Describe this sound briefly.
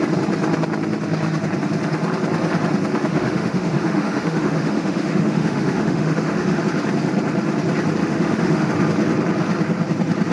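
Motor of a small boat running steadily at cruising speed, heard from aboard, with a constant low engine drone and rushing noise over it.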